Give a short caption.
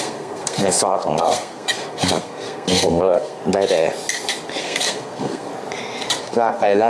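A metal spoon scraping and pressing sauce through a fine-mesh wire strainer over a saucepan, in repeated irregular rasping strokes: straining a brown gravy to hold back its solids.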